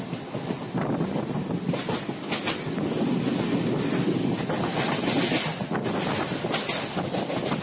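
Passenger train running at speed, heard from inside a coach at an open window: a loud wheel-and-rail rumble with rapid clickety-clack over the rail joints. Near the end the loud running cuts off abruptly to a much quieter train sound.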